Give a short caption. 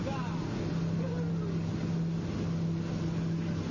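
Engine running at a steady, constant speed: a loud, unbroken drone that holds one pitch, with the rush of motion noise beneath it.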